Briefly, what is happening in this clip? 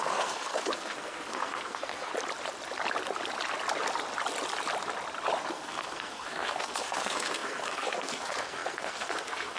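Small waves lapping and splashing against a concrete harbour wall and the blocks at its foot: a steady, irregular water sound made of many small splashes.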